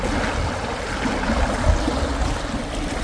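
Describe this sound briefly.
Water of a flooded stream rushing and splashing, a continuous noisy wash.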